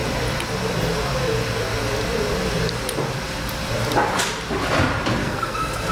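Steady low drone of shop machinery, with a few clicks and scrapes of a wrench working the bonnet nuts of a steel gate valve. Near the end a vehicle's reversing beeper starts.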